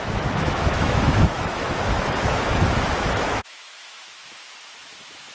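Wind buffeting the microphone over the rush of a fast, shallow river running over stones; a little past halfway it cuts off sharply, leaving a much quieter, steady rush of river water.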